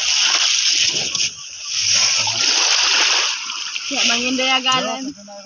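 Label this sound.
water splash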